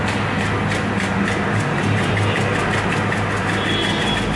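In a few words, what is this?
spice container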